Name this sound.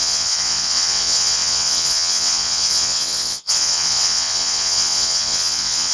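lovebird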